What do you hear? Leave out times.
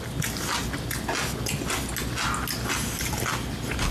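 A man chewing and crunching mouthfuls of food, including crunchy stuffed cucumber kimchi.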